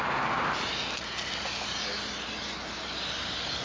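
Steady rush of outdoor noise from passing highway traffic, a little louder for the first moment, with a couple of faint clicks about a second in.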